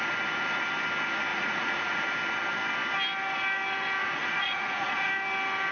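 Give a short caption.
CNC router spindle running with a steady high whine while a small end mill cuts into a wooden board.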